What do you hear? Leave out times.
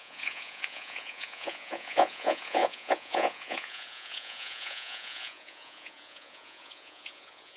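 A steady high hiss, shifting in level several times, under light clicks and rustles of gloved hands handling food and dishes.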